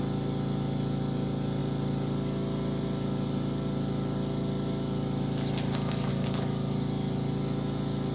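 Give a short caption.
A steady low mechanical hum that stays unchanged throughout.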